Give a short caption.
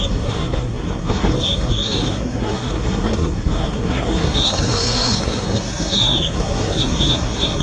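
Steady wind rushing over the onboard microphone of a Phase 6 radio-controlled slope glider in flight. A faint high whistle comes and goes, rising and falling in pitch.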